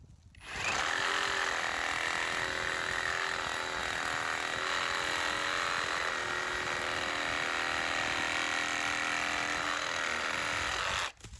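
Hercules 20V brushless cordless reciprocating saw with a 12-inch Diablo carbide-tipped pruning blade, cutting through a tree limb. The motor starts about half a second in, runs at a steady level under load, and stops abruptly near the end.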